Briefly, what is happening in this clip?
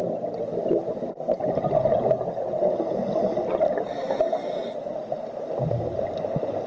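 Scuba regulator breathing heard underwater.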